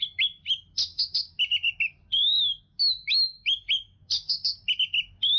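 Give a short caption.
Orange-headed thrush singing loudly: bouts of rapid, varied whistled notes that slide up and down, in about five runs broken by short pauses.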